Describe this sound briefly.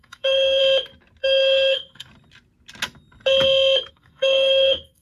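EST fire alarm horns, a low-frequency horn and a Genesis horn strobe, sounding together.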